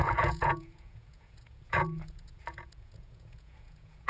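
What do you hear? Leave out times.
Handling noise from a handheld GoPro camera while walking.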